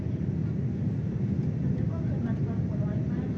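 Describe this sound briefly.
Steady, loud low noise of a jet airliner's cabin in cruise flight: engine and airflow noise carried through the fuselage, with faint passenger voices murmuring underneath.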